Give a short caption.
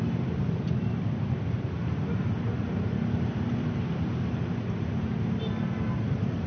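Steady rumble of road traffic.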